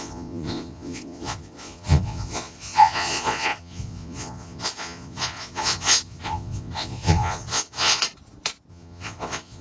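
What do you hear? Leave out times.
Irregular clatter of sharp knocks and clinks as wooden timber blocks are struck with a hammer and shifted under the base of a milling machine being lowered.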